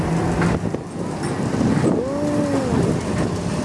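Low rumble of a heritage electric tram moving off along its rails, with a brief rising and falling tone about two seconds in.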